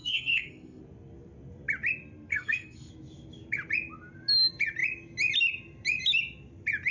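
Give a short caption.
Oriental magpie-robin (kacer) singing loudly in quick, varied phrases of sliding whistles, chirps and harsh notes, broken by short pauses.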